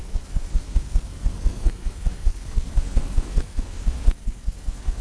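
Low, uneven throbbing rumble in the background, with no distinct event above it.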